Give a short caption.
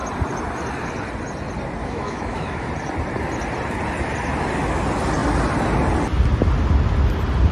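City road traffic: a steady wash of cars and engines passing on a busy street.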